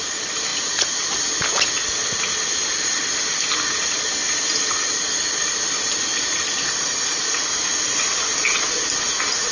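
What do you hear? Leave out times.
A thin stream of water from a chrome mixer tap running steadily into a ceramic wash basin.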